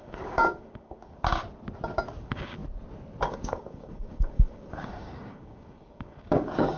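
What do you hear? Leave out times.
Clinks and knocks of a spoon, a ceramic mixing bowl and a glass baking dish as a diced sweet potato and apple mixture is scraped and tipped into the dish. About a dozen sharp clinks.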